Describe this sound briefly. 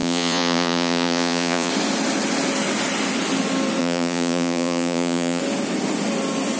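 Crawler excavator's diesel engine running steadily at close range, a constant hum under a broad machine noise that swells briefly a few times.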